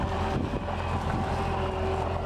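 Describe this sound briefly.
A 1986 John Deere 675 skid steer's engine running steadily as the machine drives and turns.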